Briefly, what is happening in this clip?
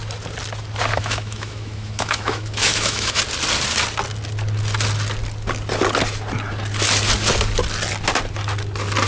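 A thin plastic shopping bag and cardboard packaging rustling and crinkling in irregular bursts as hands dig through them, with a few sharper crackles. A steady low hum runs underneath.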